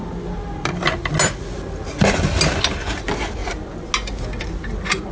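Metal mortise-lock parts being handled: a sharp metal clink about a second in as the steel strike plate is set down among the loose screws and keys, then a short stretch of rustling and knocking as a hand reaches into the cardboard box for the lock body, and two lighter clicks near the end.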